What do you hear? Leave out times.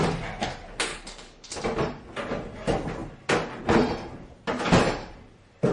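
A dozen or so sharp, irregularly spaced knocks and clunks as a Worcester Greenstar 25i combi boiler is lifted onto its metal wall-mounting bracket and hooked in place.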